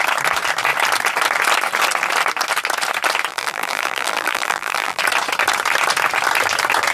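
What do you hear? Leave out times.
A small seated audience applauding, with individual hand claps standing out in a dense, steady patter.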